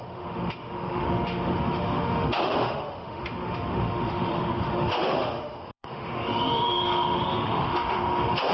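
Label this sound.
rifle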